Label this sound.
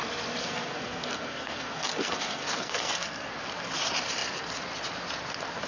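paper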